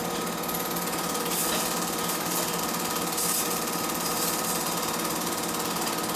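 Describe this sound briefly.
Film projector running.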